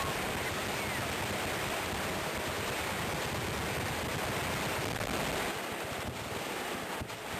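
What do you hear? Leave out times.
Many machine guns firing full-auto at once, their bursts overlapping into a continuous roll of gunfire.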